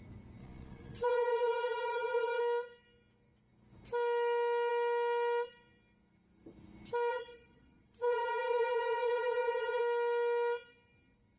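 Train horn sounding the grade-crossing signal: two long blasts, one short, one long, on one steady note. It warns that the train is approaching a road crossing.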